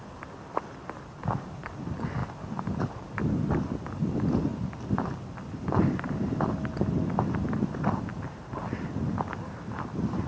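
Footsteps on broken brick rubble and dry grass: an uneven run of steps with sharp little clicks of loose debris underfoot.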